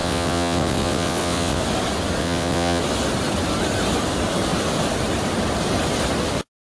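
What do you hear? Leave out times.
Flash flood torrent of muddy water rushing down a rocky wadi, a steady rush of water.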